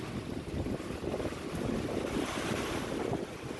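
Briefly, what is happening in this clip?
Strong storm wind buffeting the microphone in driving rain, a dense, gusty rush.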